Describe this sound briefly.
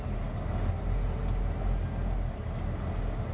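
Semi-truck diesel engine running at low speed inside the cab as the truck rolls slowly and turns: a steady low rumble.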